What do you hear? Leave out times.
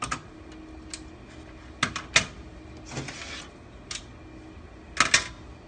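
Irregular sharp metallic clicks and clatter of server hardware and cable connectors being handled and unplugged in a rack, some in quick runs, over a steady machine hum.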